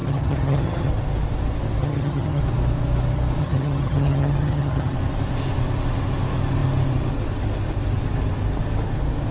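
Semi truck's diesel engine running steadily as the truck drives slowly out of a gravel yard, heard from inside the cab as a steady low drone.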